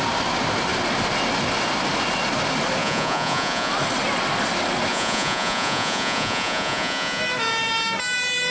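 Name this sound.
fire engine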